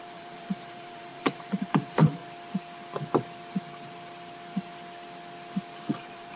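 Soft low ticks about once a second over a steady electrical hum, with a cluster of sharper knocks and clicks in the middle, the loudest about two seconds in.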